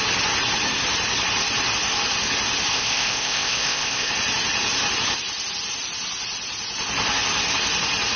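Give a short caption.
Stationary diesel engine running steadily as it drives a sawmill band saw cutting a palm log.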